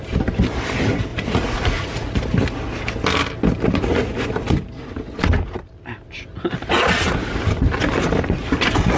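Cardboard shipping box being handled and opened by hand: rustling and scraping of the cardboard, broken by several sharp clicks and knocks. The loudest knock comes about five and a half seconds in.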